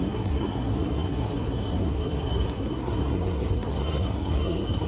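Siemens Charger diesel-electric locomotive standing at the platform with its 16-cylinder diesel engine running: a steady low rumble with a steady high-pitched whine over it. No horn sounds.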